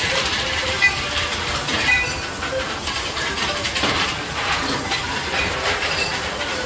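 Factory floor noise: a steady hiss with repeated metal clinks and knocks, one sharp knock about a second in.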